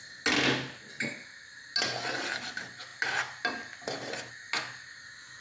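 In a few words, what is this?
spoon and pan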